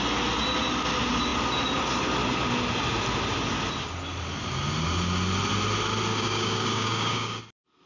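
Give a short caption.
Diesel truck engines labouring up a steep climb, their pitch rising and falling as they rev.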